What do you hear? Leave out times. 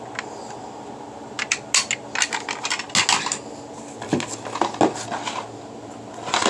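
Handling noises: irregular clicks, taps and knocks as plastic DVD cases and a die-cast toy car are picked up, turned over and set down on a wooden shelf, over a faint steady hum.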